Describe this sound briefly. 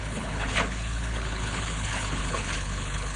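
Case 445CT compact track loader's diesel engine running steadily under work, with a whining tone that wavers up and down in pitch as the machine drives and pushes dirt.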